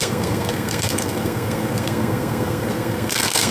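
Plastic packaging crinkling in bursts as a wrapped item is handled, after a brief rustle at the start and near-quiet room tone in between.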